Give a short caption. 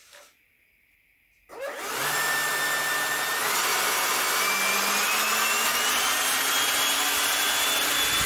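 The Radical Rocket drone's electric ducted fan spools up into a loud, steady rushing whine that climbs slowly in pitch as it lifts off its pad.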